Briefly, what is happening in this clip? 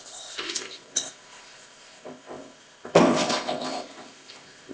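Soaked kidney beans being put into an aluminium pressure cooker, clinking and rattling against the metal pot: a few scattered clinks.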